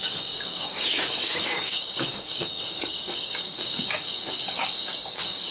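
Close-miked chewing and lip-smacking as fried pork with crispy skin is eaten by hand, with scattered short clicks and a louder wet mouth sound a little over half a second in. Crickets trill steadily behind.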